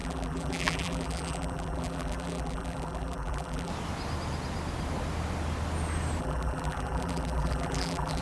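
Steady low rumble of distant machinery or traffic, with a few faint high bird chirps over it.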